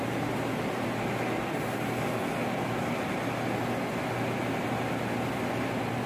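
Steady drone of running ventilation machinery: a constant low hum under an even rushing noise, with no change in level.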